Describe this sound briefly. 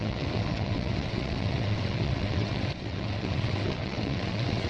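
Heavy rain pelting the car's roof and windshield, heard from inside the cabin: a dense, steady hiss.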